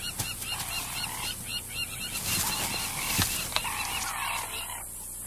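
Wild animal calls: a fast, even series of short high chirps, with a lower, longer call repeated about every second and a half. The chirping fades out a little over halfway through.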